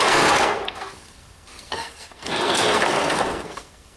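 Plastic crates loaded with wood offcuts dragged out across a concrete floor: two long scraping drags, the second starting about two and a half seconds in.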